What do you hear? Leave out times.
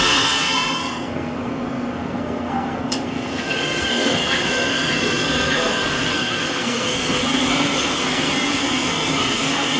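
Metalworking shop machinery running, a dense noisy power-tool whir.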